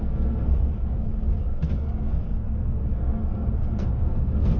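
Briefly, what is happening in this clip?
Volvo B9R coach's diesel engine running steadily at cruising speed, heard from inside the driver's cab with road noise. Scattered short clicks and rattles sound throughout.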